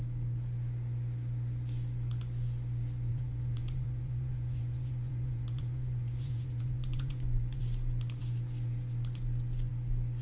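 Scattered computer keyboard keystrokes and mouse clicks, a few single clicks and then a quick run of typing from about six and a half seconds in, over a steady low electrical hum.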